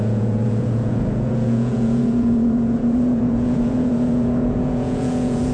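200 HP Mercury outboard at full throttle bringing the boat up on plane. Its note climbs about one and a half seconds in, then holds steady at the higher pitch, over the rush of water along the hull.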